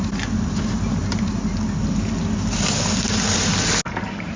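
Water boiling in a lidded stainless pot on a cooktop, bubbling steadily over a low hum. About three seconds in a louder hiss rises for about a second, then the sound drops suddenly to a quieter bubbling with a few light clicks.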